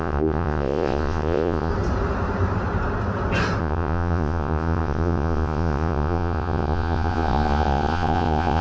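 Running noise inside the driver's cab of a JR Yamanote Line E235-series commuter train moving slowly: a steady rumble, with a short sharp click about half a second in and a steady whine coming in near the end.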